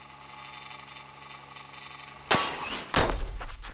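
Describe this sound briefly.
Baseball pitching machine humming steadily.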